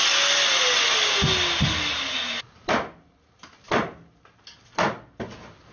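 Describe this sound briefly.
Angle grinder with a thin cut-off disc cutting metal in an old overhead timber beam.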